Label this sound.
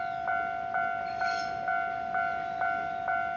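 crossing bell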